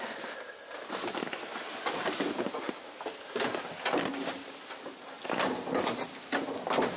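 Footsteps and knocks of someone stepping out of a camper door and down its metal entry steps onto dirt, with one sharp knock about four seconds in and a few lighter ones near the end.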